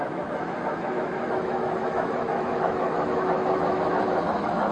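Three-rail O gauge model trains running on the layout: a steady rumble of wheels on track with motor hum, growing slightly louder. A faint steady tone comes in about a second in and stops near the end.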